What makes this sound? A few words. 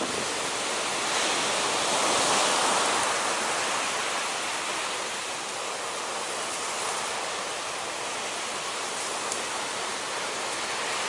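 ocean surf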